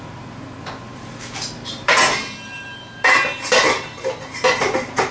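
Metal pots and lids clanking as they are handled at the stove. There is one loud clang about one and a half seconds in that rings on briefly, then a quick run of shorter clanks.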